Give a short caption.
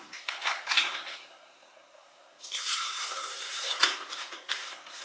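Kitchen handling sounds: a few clinks and knocks.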